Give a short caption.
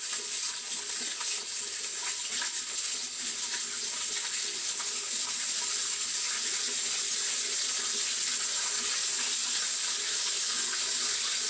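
Running water, a steady hiss that grows gradually louder.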